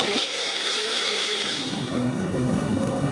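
Countertop blender motor running for about two seconds, puréeing a cooked tomato-and-onion sauce, with a steady high whine. After that a rougher, lower noise takes over as the purée is poured into the frying pan.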